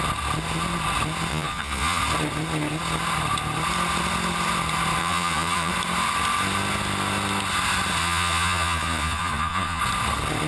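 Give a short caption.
B-Mod dirt-track race car's V8 engine heard close up from an onboard camera, running hard, with its pitch rising and falling as the car lifts and accelerates through the turns.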